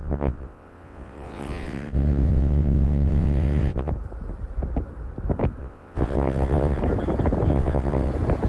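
Wind buffeting the microphone over the rumble of a moving car on the road. The buffeting turns suddenly louder and more crackly about six seconds in.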